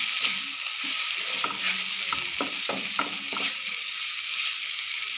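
Thick tomato masala sizzling in hot oil in a non-stick frying pan, cooked down to the stage where the oil begins to separate. A spoon stirs and scrapes through it in many short strokes over the steady sizzle.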